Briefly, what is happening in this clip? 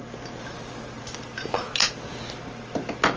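Tobacco pipe being puffed, with soft lip pops, short breathy exhales of smoke and a few sharp clicks, over a steady low hum.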